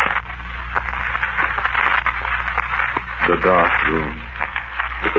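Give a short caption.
Old radio transcription recording with a steady hiss, frequent crackle and a low hum.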